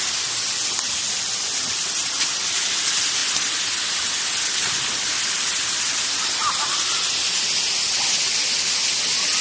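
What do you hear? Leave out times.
Small jungle waterfall and water running over rocks.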